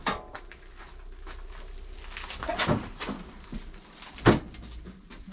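Knocks and clunks of a Royal Enfield Himalayan motorcycle being moved onto a workshop motorcycle lift, with one loud bang about four seconds in.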